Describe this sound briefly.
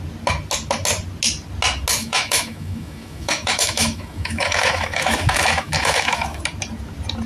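A LEGO Technic joystick worked by hand: hard plastic parts clicking and rattling as the stick and its linkage move, faint, with scattered sharp clicks and a few spells of quick rattling.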